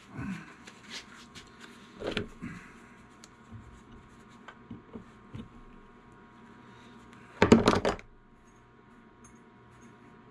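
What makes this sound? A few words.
metal tools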